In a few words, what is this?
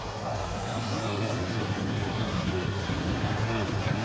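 jet airliner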